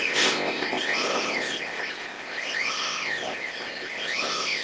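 Shimano Beast Master electric reel motor whining as it winds in a hooked fish on a bent rod. Its pitch rises, holds and falls three times, about once every second and a half.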